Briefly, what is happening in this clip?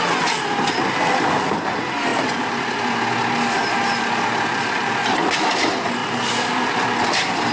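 Small automated side-loader garbage truck working a row of curbside carts: the engine runs and the hydraulic arm whines up and down, with repeated clanks and bangs as a plastic cart is lifted, shaken out and set back down.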